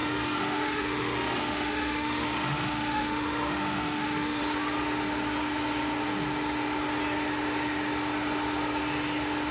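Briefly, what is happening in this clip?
Amada FBD-8025 hydraulic press brake switched on and idling: a steady, unchanging hum from its hydraulic pump and motor.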